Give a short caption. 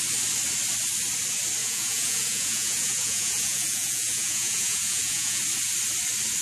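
Compressed-air spray gun hissing steadily as it sprays a walnut shader.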